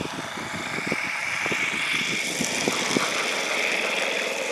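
Radio-controlled Piper Cub model airplane's engine and propeller running at low throttle as it comes in to land and rolls out on the grass. The engine note rises slightly partway through, then holds steady.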